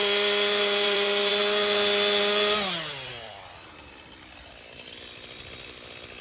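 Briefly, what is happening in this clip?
Stihl two-stroke chainsaw ripping a thick plank lengthwise at full throttle, its note high and steady.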